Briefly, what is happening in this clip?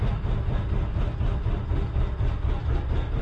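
A houseboat's engine running with a steady low rumble, heard from inside the boat while it is under way.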